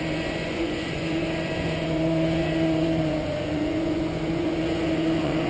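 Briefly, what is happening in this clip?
Distant paramotor engine running steadily, heard as a low hum whose pitch wavers slightly.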